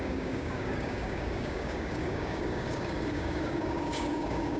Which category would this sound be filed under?
Sound effects > Vehicles